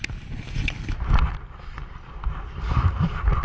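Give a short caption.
Skis scraping and chattering over packed snow at speed, with wind rumbling on the camera microphone and a few sharp clicks.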